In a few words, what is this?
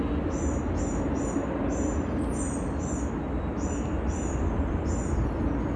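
chirping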